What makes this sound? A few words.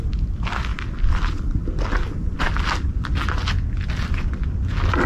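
footsteps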